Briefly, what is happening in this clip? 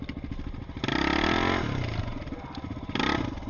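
Dirt bike engine revving up and down while riding a rough trail, with knocks and clatter from the bumps.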